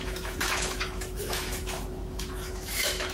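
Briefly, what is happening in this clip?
Dogs chewing pieces of green apple: quiet, irregular wet crunching and smacking, with a faint steady hum underneath.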